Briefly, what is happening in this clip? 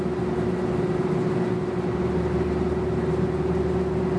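Large rooftop HVAC condenser units running: a steady mechanical drone with a strong constant-pitch hum and a low rumble that swells and fades.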